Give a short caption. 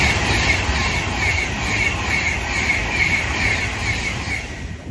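Trains running through a station: two passes, each swelling into a loud rush of wheel and rail noise with a fast, even clatter.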